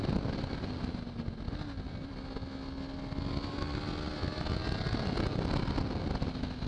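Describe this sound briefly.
2018 Yamaha YZF-R3's 321 cc parallel-twin engine accelerating.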